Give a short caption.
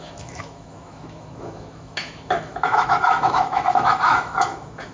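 Kitchen knife cutting a thin omelette into strips on a plastic chopping board: light taps and scrapes of the blade on the board.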